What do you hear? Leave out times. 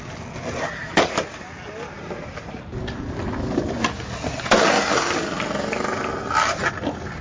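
Skateboard wheels rolling on concrete, with sharp clacks of the board hitting the ground.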